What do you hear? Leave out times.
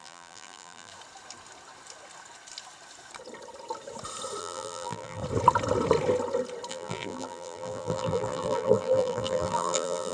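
Scuba regulator exhalations heard underwater.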